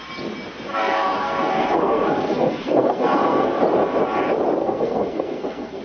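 Diesel train's multi-note air horn blowing three times as the train approaches, the last blast fading out near the end, over heavy wind buffeting on the microphone.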